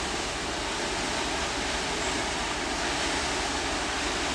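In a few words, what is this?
cruise ship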